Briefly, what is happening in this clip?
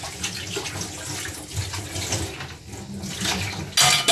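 Kitchen tap running into a sink while things are washed, with several sharp knocks of kitchenware through it.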